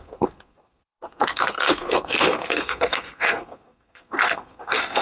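Small paper packet being torn open and crinkled by hand, in irregular rustling spells that start after about a second and a half of quiet.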